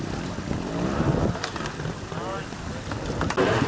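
Wind rumbling on the microphone over an outdoor background, with a trials motorcycle engine briefly revving up and down a little past halfway.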